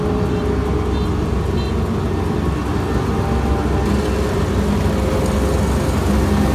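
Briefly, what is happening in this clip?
Kubota Dynamax Rebel ER470 rice combine harvester running steadily up close as it moves through the field, its diesel engine giving a constant hum.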